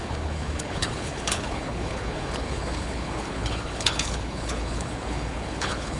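Metal tongs clicking against the bars of a charcoal grill as grilling mantis shrimp are turned, several sharp clicks with the loudest about three and a half seconds in, over a steady background hiss and low rumble.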